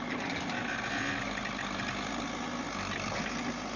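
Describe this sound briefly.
Caterpillar 424B2 backhoe loader's diesel engine running steadily, its pitch wavering slightly with the hydraulic load.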